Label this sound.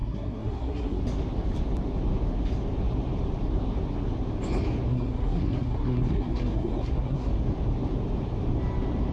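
rumble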